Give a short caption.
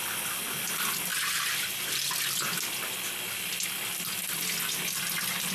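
Water spraying from a handheld shower head onto a wet cat in a bathtub.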